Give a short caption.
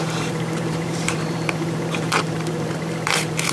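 A steady low hum with a few short, faint clicks and taps from MRE pouches being handled.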